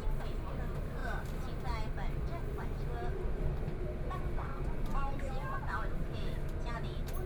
Tamsui Line, Taipei - Tamsui Line (Taipei Metro)
from Qiyan Station to Fuxinggang Station, Clammy cloudy, Binaural recordings, Zoom H4n+ Soundman OKM II
Beitou District, Taipei City, Taiwan